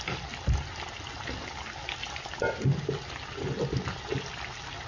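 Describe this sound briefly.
Fish pieces frying in hot oil in a pan: a steady sizzle.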